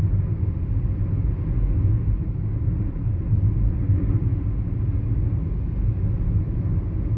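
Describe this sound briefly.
Tyre road noise heard inside the cabin of a Hyundai Aura fitted with Yokohama tyres, cruising at a steady 80 km/h on a concrete highway with the windows closed: a constant low rumble that holds steady throughout.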